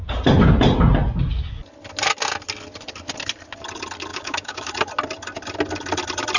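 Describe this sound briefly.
Rapid, dense clicking and clattering of hand tools and metal parts as the engine is unbolted and hoisted out of the chassis.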